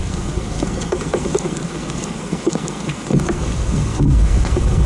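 Low rumble of wind and water around a small rocking boat, with scattered small clicks and ticks as hands handle a sabiki rig and take horse mackerel off the hooks. The rumble swells again about four seconds in.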